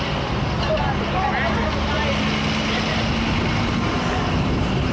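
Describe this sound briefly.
Steady low rumble of road traffic from a nearby multi-lane road, with scattered voices of people around.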